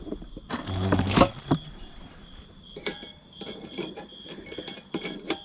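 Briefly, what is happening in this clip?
Clatter and knocks of an aluminium mess tin and camp gear being handled.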